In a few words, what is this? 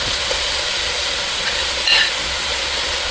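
frying food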